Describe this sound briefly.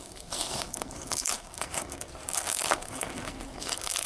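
Black plastic trash bag rustling and crinkling as dry sticks are pulled from it and handled, in several short bursts with a couple of sharp snaps.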